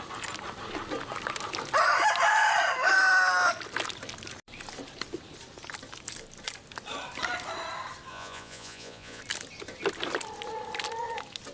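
A rooster crows loudly about one and a half seconds in, one call lasting nearly two seconds; fainter crowing calls follow about six and a half and nine and a half seconds in.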